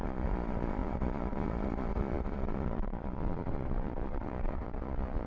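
Yamaha MT-25 parallel-twin engine running steadily under way, with heavy wind noise on the microphone. The engine note holds even for about half the time, then fades into the wind.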